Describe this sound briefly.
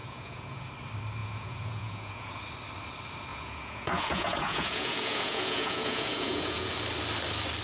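RUCAS HD denatured-alcohol stove burning with its side jets lit, a steady low rumble.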